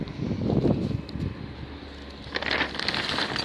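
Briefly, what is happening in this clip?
Close rustling and crunching of plastic sheeting and debris underfoot or in hand, coming in irregular crackly stretches.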